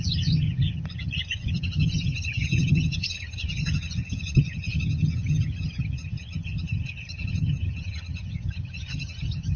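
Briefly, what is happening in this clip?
Wind buffeting the microphone.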